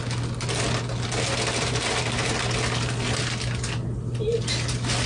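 Crinkling, rustling and scraping as baking mix is scooped out with a plastic measuring cup, over a low steady hum.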